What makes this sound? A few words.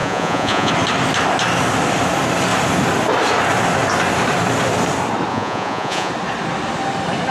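construction site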